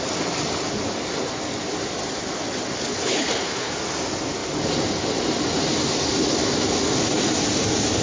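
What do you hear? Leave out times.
Ocean surf breaking over rocks.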